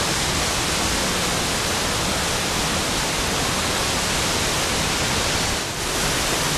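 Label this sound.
waterfall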